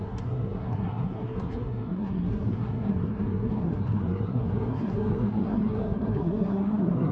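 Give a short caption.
Road and tyre noise heard inside a Tesla Model 3's cabin as the electric car pulls away from a stop and gains speed.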